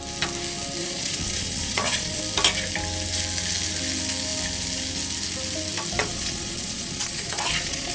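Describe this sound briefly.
Bitter gourd (karela) slices in gram-flour batter sizzling as they fry in hot mustard oil in a frying pan, with a spatula clicking and scraping against the pan as they are stirred.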